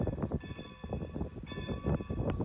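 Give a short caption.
Ex-Great Western 2-10-0 steam locomotive No. 90 with its bell ringing steadily and its steam whistle sounding four blasts, the last one long.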